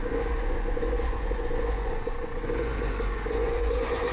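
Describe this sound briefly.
Dirt bike engine running as the bike is ridden along a rough trail, its pitch rising and falling with the throttle. Knocks and rattles from the bike come through at intervals as it goes over bumps.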